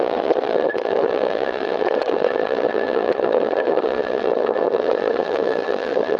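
Steady road noise of a bicycle riding on a wet street, with cars running in slow traffic alongside. A faint high steady whine comes in about half a second in.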